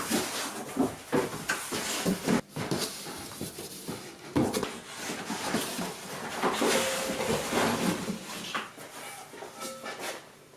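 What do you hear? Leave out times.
Cardboard box being opened by hand: flaps folded back and packaging inside rustled and scraped.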